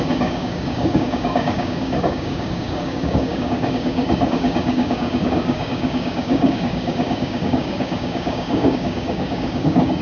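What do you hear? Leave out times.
Train running along the track, heard from inside the carriage: a steady rumble with irregular clicks and knocks as the wheels pass over rail joints and points.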